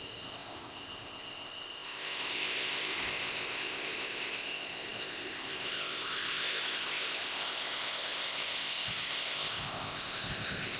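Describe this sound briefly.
Steam hissing from the 1925 narrow-gauge steam locomotive NM25.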